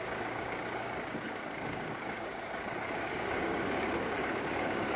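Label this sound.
boat engine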